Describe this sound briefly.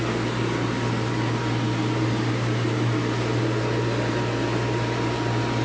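Ruwac FA2000 dust collector's electric motor and centrifugal blower running steadily: a loud, even rush of air over a low hum, with a faint thin whine above it.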